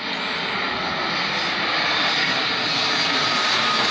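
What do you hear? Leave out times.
Airbus A220-300's Pratt & Whitney PW1500G geared turbofan engines on landing approach, passing low overhead.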